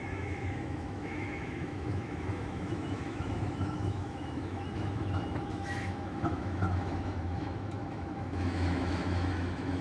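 VBZ Tram 2000 coupled set rolling past on curved street track: a steady low rumble with a constant hum, and a few sharp clacks of the wheels over the track near the middle and end.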